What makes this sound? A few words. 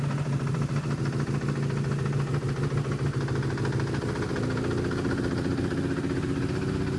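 motorcycle engine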